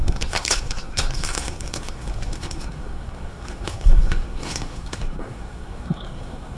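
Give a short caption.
Baseball card pack wrapper torn open and crinkled by hand.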